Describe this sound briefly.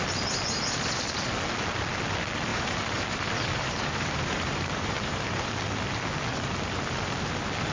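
Steady rain falling, an even hiss of many drops.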